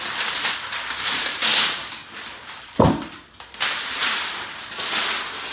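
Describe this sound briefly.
Brown kraft masking paper crinkling and rustling as it is pulled off the roll and handled, in repeated swells.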